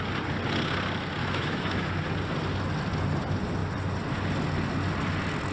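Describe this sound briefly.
Straight-piped New Holland tractor engine running steadily under load while pulling a Massey Ferguson 187 square baler.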